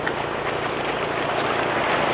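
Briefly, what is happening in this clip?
Sea waves washing against the rocks of a breakwater, with wind buffeting the microphone.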